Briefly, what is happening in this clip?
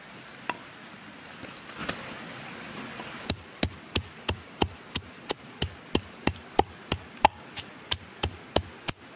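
Pestle pounding red chillies in a wooden mortar.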